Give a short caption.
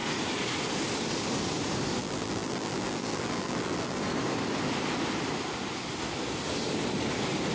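Ocean surf breaking and rushing onto a sandy beach in a steady, loud wash.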